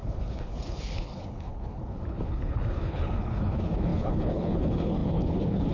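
Steady low outdoor rumble, with a sharp click at the start and a short hiss about half a second in from a baitcasting reel casting line out.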